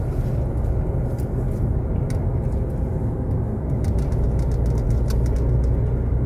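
Inside a moving car's cabin: the steady low rumble of tyres and engine while driving along a road through a tunnel.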